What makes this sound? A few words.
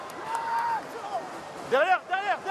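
stadium crowd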